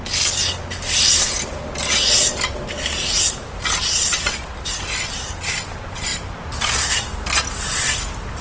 Kirkegade, Struer, Danmark - Two men raking gravel and fallen leaves in the graveyard
Two men raking gravel and fallen leaves in the graveyard.